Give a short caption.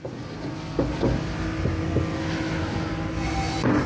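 Claw hammer striking wooden frame pieces, knocking the joints of a small wooden chair frame together. The blows come in runs of several quick knocks separated by pauses.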